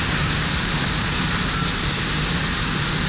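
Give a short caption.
Boeing 787-9 jet engines running steadily, a constant high rushing whine heard from right under the aircraft's nose.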